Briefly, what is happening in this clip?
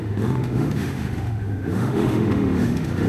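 Parade fire apparatus approaching: a low engine rumble.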